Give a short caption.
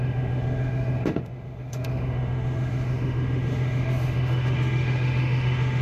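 Diesel truck engine idling with a steady low hum.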